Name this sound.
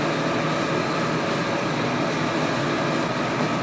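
cutting board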